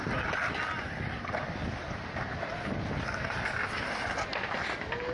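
Skateboard wheels rolling over the concrete bowls of a skatepark, with a few sharp knocks from the boards, wind buffeting the microphone, and onlookers' voices.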